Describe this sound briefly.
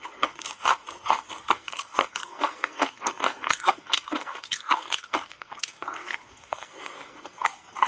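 Close-miked crunching and chewing of reshaped ice coated in matcha tea powder: a steady run of sharp cracks as the ice is bitten and broken between the teeth.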